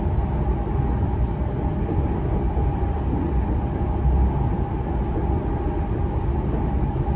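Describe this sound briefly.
Interior running sound of a JR East E233 series 0 electric commuter train at speed.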